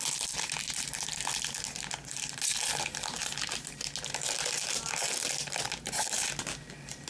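Wrapper of an Upper Deck basketball card pack crinkling and tearing as it is opened by hand, a dense crackle that dies down about six and a half seconds in.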